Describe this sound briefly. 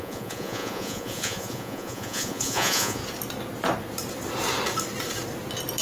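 Light clicks, taps and rustling of small plastic fishing tackle being handled, with about half a dozen sharper clicks scattered through, as fishing line is threaded through a plastic float and its parts.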